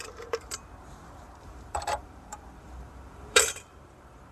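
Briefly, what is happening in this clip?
Ice cubes clinking as they are taken from an ice container and dropped into a stemmed glass: a handful of sharp, separate clinks.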